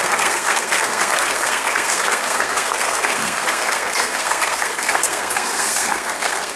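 Audience applauding: many hands clapping in a dense, steady patter that thins a little near the end.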